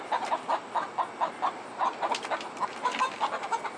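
Backyard hens clucking in a quick, even run of short clucks, about five a second, a few of them sharper and louder a little after the middle.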